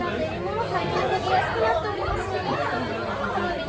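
Overlapping chatter of many diners talking at once in a busy restaurant dining room, with no single voice standing out.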